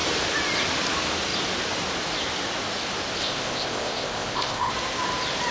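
Steady outdoor background hiss with faint, short bird chirps scattered through it. A single sharp click sounds about four and a half seconds in, followed by a thin steady tone lasting about a second.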